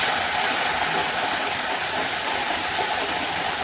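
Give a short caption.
Tomato purée sizzling in hot oil with fried onions in a kadhai as it is stirred with a spatula.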